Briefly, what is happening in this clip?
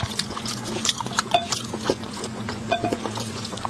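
Close-miked eating of noodles.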